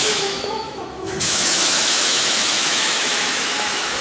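Compressed air hissing out of a pneumatic line: a short hiss at the start, then a loud, steady hiss from about one and a half seconds in.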